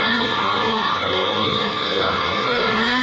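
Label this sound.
snowmobile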